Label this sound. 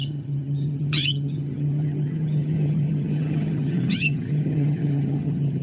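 canary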